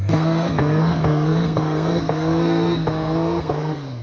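Off-road rock buggy's engine held at high revs with several brief dips and sharp knocks, then winding down about three and a half seconds in as the buggy ends up on its roof.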